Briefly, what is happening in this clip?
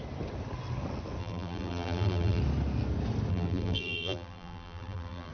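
Motorcycle riding through city traffic: engine running and swelling as it speeds up and eases off, over a steady road noise.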